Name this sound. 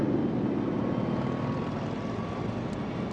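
traffic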